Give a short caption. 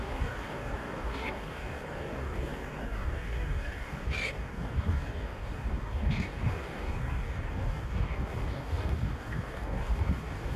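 Sea surf washing against a rocky shoreline, with gusty wind rumbling on the microphone.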